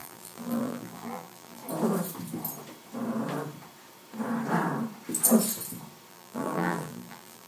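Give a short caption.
Small dog growling in play over its toy.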